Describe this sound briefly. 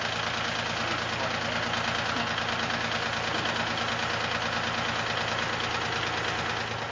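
Kubota L3901 compact tractor's three-cylinder diesel idling steadily just after a cold start.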